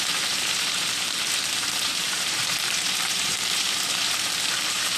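Diced zucchini and red bell pepper sizzling in hot oil in a skillet: a steady frying hiss with a few faint pops.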